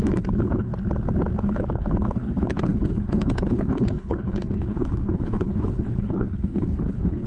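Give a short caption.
Wind buffeting the microphone of a mountain bike's mounted action camera at speed, a loud steady rumble. Scattered clicks and rattles come from the bike and its tyres on a rough dirt and gravel trail.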